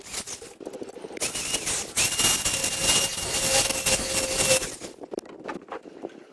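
Corded electric drill running for about three and a half seconds, its bit drilling into the flat steel bar of a welded frame, with a steady high whine. A few clicks and knocks come before and after as the drill is handled and set down.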